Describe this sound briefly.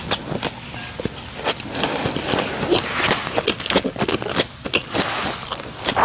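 Close-miked chewing of a mouthful of smoked salmon and rice: an irregular run of soft, wet mouth clicks.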